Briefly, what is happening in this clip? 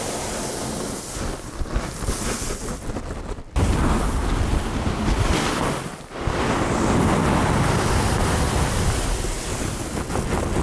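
Ceramic tumbling media poured from bags into the bowl of a Giant GB3 vibratory tumbler: a steady rushing rattle of many small ceramic pieces. The pouring comes in several runs that swell and ease, with brief breaks between them.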